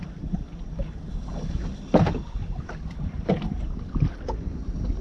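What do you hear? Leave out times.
Wind rumbling on the microphone aboard a small boat at sea, with scattered short clicks and knocks.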